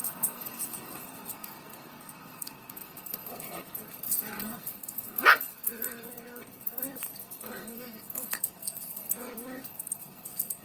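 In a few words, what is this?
dog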